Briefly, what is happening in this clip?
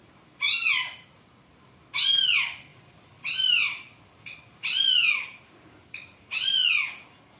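A kitten meowing over and over.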